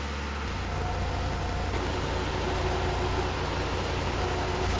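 Tormach PCNC mill spindle running with a small end mill cutting a metal stamp blank: a steady mechanical hum and hiss, with a faint held tone coming in about two seconds in.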